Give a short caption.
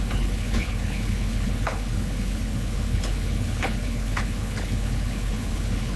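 Pork cubes sizzling in a frying pan, with a metal spoon scraping and clinking against the pan in scattered strokes as the meat is stirred, over a steady low hum.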